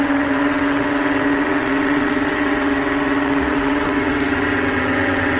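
Steady machinery hum in a factory hall: a constant low drone with several fainter steady tones above it, holding unchanged throughout.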